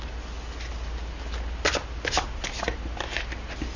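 A deck of tarot cards being shuffled by hand, heard as a quick run of short card snaps starting about two seconds in.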